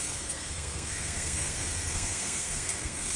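Steady background hiss with a low hum underneath; no distinct event stands out.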